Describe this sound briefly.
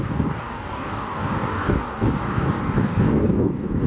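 Boeing 757-200 jet engines at takeoff power.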